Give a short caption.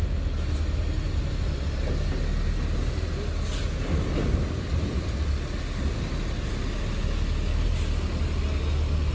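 Large bus diesel engines running in a steady low rumble as coaches drive up the ramp onto a ferry.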